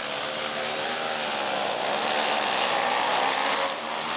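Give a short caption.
A pack of racing ATV engines revving hard on a dirt oval. Several engines overlap, and their pitch keeps rising and falling.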